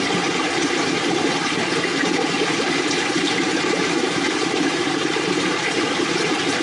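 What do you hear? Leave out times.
Steady rushing background noise, even and unbroken.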